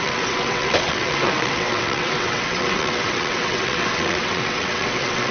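Steady rushing noise of a commercial kitchen's exhaust hood fan over a lit gas char-grill, with a light knock about a second in.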